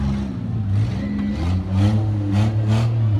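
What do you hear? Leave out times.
Minivan engines running and revving in a demolition derby, their pitch rising and falling.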